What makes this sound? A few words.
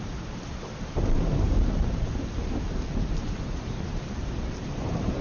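thunderstorm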